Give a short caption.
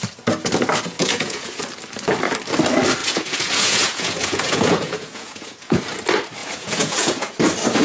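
Cardboard box being opened and a clear plastic bag rustling and crinkling as the contents are unwrapped, with scattered knocks of handling.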